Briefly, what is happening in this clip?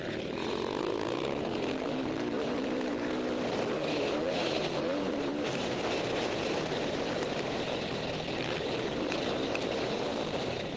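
KTM 450 SX-F four-stroke single-cylinder motocross engine heard from on board the bike, revving up and down continuously as it is ridden hard over a dirt track.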